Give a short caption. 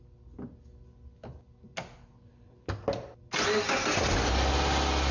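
A few light clicks.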